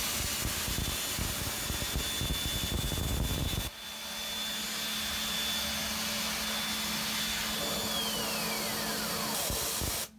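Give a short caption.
CNC milling spindle cutting an eyeglass frame out of a plastic blank: a loud, steady machining noise with a high whine and a low hum, starting suddenly.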